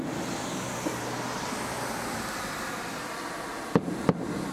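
Aerial firework shells bursting: one sharp bang at the start, then two more about four seconds in, a third of a second apart, over a steady background rush of noise.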